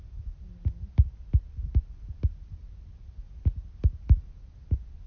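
Stylus tip tapping and clicking on an iPad's glass screen while writing, about ten sharp taps in irregular groups, over a low steady hum.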